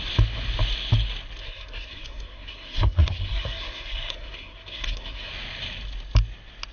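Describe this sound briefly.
Wind rushing over a helmet-mounted camera's microphone and mountain bike tyres rolling fast on packed dirt, with frequent irregular thumps and knocks as the bike and mount jolt over bumps on the trail.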